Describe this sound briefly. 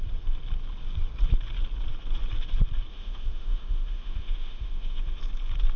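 Wind buffeting the microphone over the rumble of a mountain bike rolling fast down a dirt singletrack, with a steady hiss of tyres on dirt.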